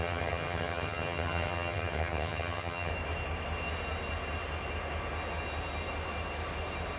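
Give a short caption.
WDP4B diesel locomotive's 16-cylinder EMD two-stroke engine running with a loud, steady low drone and a faint high whine above it.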